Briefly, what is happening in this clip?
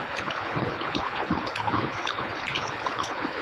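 Close-miked chewing and mouth sounds of people eating rice and fried fish by hand, with many small scattered clicks and smacks over a faint steady hiss.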